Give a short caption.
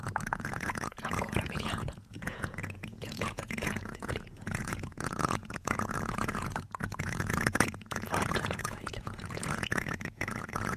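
Plastic spoons scraped and tapped against a microphone's mesh grille, close up: a dense, continuous run of rapid scratching and clicking.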